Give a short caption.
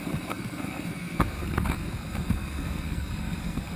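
iRobot Roomba robot vacuum running on bare wooden floorboards: a steady, noisy whir of its motor and brushes, with scattered sharp clicks and knocks as it bumps into the walls.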